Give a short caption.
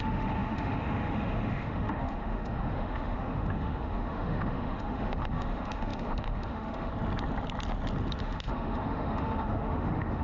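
Bike rolling fast on a dirt road while two dogs pull it in a bikejor run: steady rushing tyre and wind noise on the bike-mounted microphone, with scattered sharp clicks and rattles.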